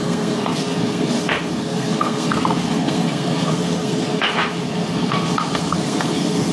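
Small glass jars and plastic screw lids clinking and tapping on a countertop as the lids are put on, a few separate clicks, over a steady rushing hiss and a faint steady hum.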